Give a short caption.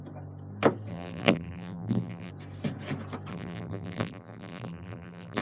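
Pliers clicking and knocking against a stuck plastic thumb screw while it is worked loose, with the carpeted trunk liner being handled, over a steady low hum.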